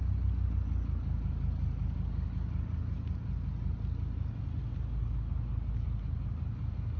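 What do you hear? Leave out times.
Steady low rumble of a small boat's engine running under way, heard from on board.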